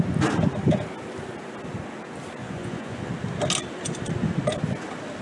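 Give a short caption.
Wrench and pliers clicking and clinking against a brass ball-valve fitting as it is turned and tightened onto a threaded pipe joint, in scattered sharp metallic clicks with handling knocks between them.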